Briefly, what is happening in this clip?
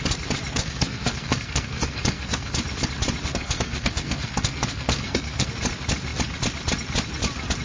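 Circa-1925 Yoshida 1.5 hp single-cylinder petroleum (kerosene) stationary engine running steadily.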